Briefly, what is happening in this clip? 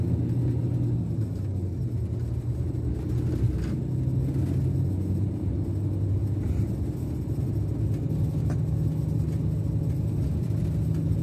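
Scania K410 coach's DC13 inline six-cylinder diesel heard from inside the upper deck while driving.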